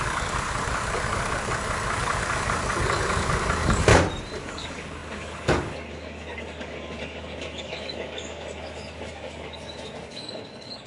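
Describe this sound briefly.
Komatsu D68E bulldozer running under load while it pushes soil, with repeated clanks from its tracks and blade.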